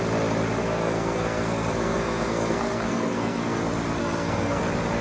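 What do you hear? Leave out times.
Twin turboprop engines of a DHC-6 Twin Otter running as the aircraft taxis.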